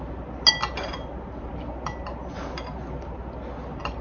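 Metal spoon, glass soup bowl and plate clinking: one sharp, ringing clink about two-thirds of a second in, two quick lighter ones right after, and single light clinks around two seconds and near the end.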